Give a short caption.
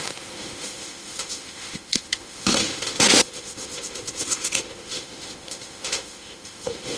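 Metal cookware being handled: a stainless steel mess tin and its wire handle clinking and knocking on a wood stove, about a dozen separate sharp clacks spread out with soft rustling in between.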